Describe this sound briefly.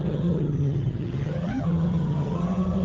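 A 5-inch FPV quadcopter's T-Motor 2306 2400KV motors and three-blade props buzzing in one steady pitch, heard from the onboard camera.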